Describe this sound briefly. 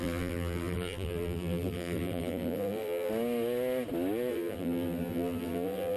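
Motocross bike's engine under race riding, its pitch rising and falling over and over as the throttle is opened and shut and the gears change, over a constant rush of noise.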